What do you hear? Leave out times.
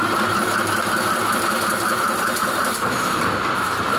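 Automatic double-wire chain link fence machine running as it weaves diamond wire mesh.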